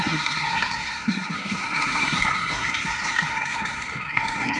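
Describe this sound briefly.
Water rushing steadily past a moving boat, heard underwater, with a steady hum of several even tones from the boat's machinery running through it.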